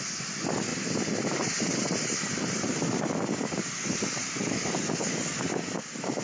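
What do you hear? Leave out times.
Two steam tank locomotives, the LB&SCR Terrier Stepney leading No. B473, working a train in at low speed: slow, uneven exhaust beats from the chimneys over a steady hiss of escaping steam.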